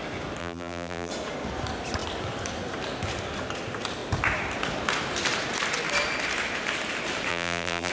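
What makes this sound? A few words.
table tennis ball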